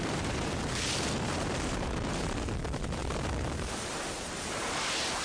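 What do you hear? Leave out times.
Loud wind rushing over the microphone.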